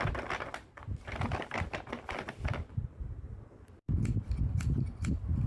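Fingernails tapping and hands rubbing over a sheet of printed paper on a wooden table: a quick run of clicks and crinkling paper rustles. After a sudden break about two-thirds through, heavier close handling with low thumps and clicks as a pair of scissors is picked up.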